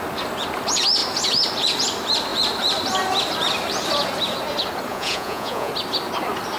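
Eastern spot-billed duck ducklings peeping: a quick run of short, high chirps starting about a second in and thinning out after about five seconds, with a few scattered peeps near the end.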